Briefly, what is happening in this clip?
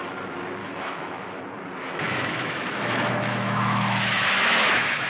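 Propeller aircraft engines droning.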